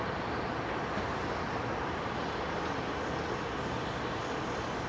stuttgart, viewing platform of main station
On the viewing platform of the railway station tower.
Stuttgart, Deutschland, 15 August 2011